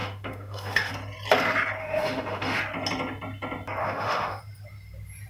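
A steel spoon stirring thin tomato saar in a metal pot, scraping and clinking against the pot, stopping about four and a half seconds in. A steady low hum runs underneath.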